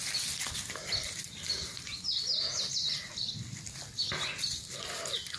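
A Yorkie/Shorkie puppy being rubbed in the grass, with soft rustling of fur and grass and two short, faint puppy whines, one about midway and one near the end. A quick run of high chirps comes a little after two seconds in.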